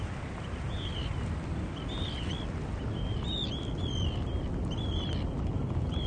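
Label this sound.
birds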